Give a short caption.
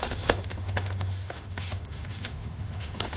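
Blind-bag wrapping being handled and crinkled.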